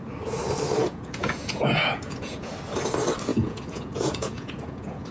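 Two people eating from glass bowls, quietly slurping soup and noodles, with chopsticks and a spoon touching the bowls.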